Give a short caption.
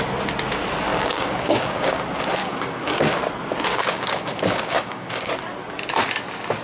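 Small plastic packets of fishing hooks being handled.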